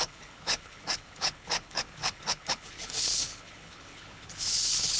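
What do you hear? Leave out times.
Hand drawing work on paper at a wooden desk.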